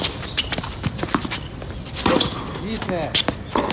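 Tennis rally on a hard court: sharp pops of rackets striking the ball and the ball bouncing, several times, the loudest hit about two seconds in. Rubber-soled tennis shoes squeak on the court surface around the middle.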